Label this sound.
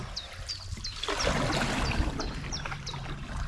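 canoe paddle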